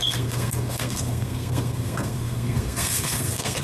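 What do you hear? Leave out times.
Trading cards being handled and laid down on a card mat by a gloved hand.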